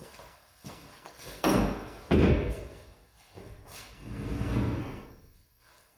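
Interior closet doors being worked: a short scrape, then a sharp bang of a door shutting about two and a half seconds in, and a longer rumble of a door moving around four to five seconds in.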